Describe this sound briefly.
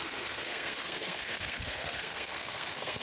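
Small waterfall splashing steadily onto rocks, a constant rush of falling water.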